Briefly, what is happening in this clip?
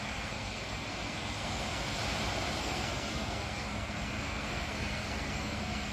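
Steady outdoor ambient noise with a continuous low hum underneath and no single sound standing out.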